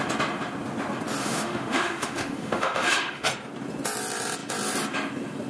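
Workshop noise from aluminium ladder production: metal parts clanking and clicking, sharpest about halfway through, over a steady factory din with two short bursts of hiss.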